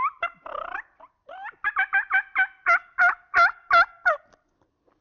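Diaphragm mouth call blown to imitate a wild turkey: a few short notes, then a run of about a dozen notes, roughly three a second and growing louder, that stops about four seconds in.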